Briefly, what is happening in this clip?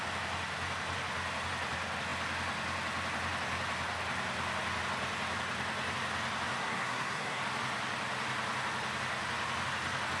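1987 Honda CBR1000 Hurricane's inline-four engine idling steadily, with no revs.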